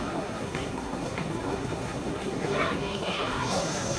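Indistinct voices over the steady background hum of a large station hall, with one voice rising and falling more clearly about three seconds in.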